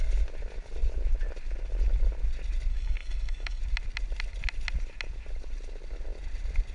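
Mountain bike rolling downhill over a cobblestone trail: a steady deep rumble from the tyres on stone, with the bike rattling. A run of sharp clicks and rattles comes about halfway through.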